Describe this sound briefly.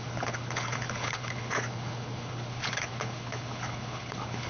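Scattered light plastic clicks, irregularly spaced, as a plastic yarn needle is worked against the plastic needles of a circular knitting machine to scoop the yarn out of each loop while casting off. A steady low hum runs underneath.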